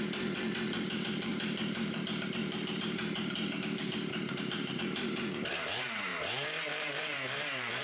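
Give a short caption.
Husqvarna 2100 CD 100 cc two-stroke chainsaw idling with a rapid, even popping beat.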